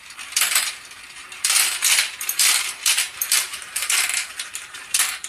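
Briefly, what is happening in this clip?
Glass marbles rolling and clattering down a plastic marble run, clicking through its tubes, funnels and chutes. A few single clicks come first.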